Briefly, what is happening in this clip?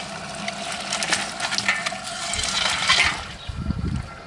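Chicken broth poured from a large metal pot into a metal colander: a steady splashing pour.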